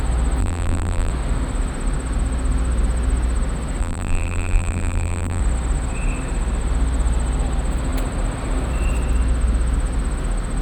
Ruifang Station, 瑞芳區, New Taipei City - In the train station platform
In the train station platform, Traveling by train, Train arrival platform
Sony PCM D50+ Soundman OKM II
5 June 2012, ~18:00